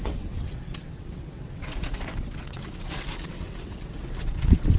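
Plastic bag crinkling and rustling as it is pulled off a new part by hand, with a louder dull knock near the end.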